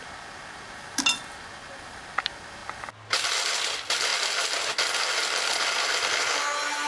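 Countertop electric blender switched on about three seconds in and running steadily at speed, chopping hot peppers, the pieces rattling against the jar. A single clack about a second in comes before it starts.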